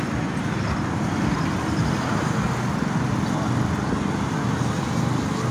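Go-karts running around a track, a steady mechanical drone of kart engines with no breaks.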